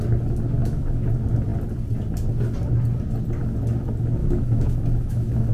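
Fire crackling, with scattered sharp pops and ticks over a steady low rumble.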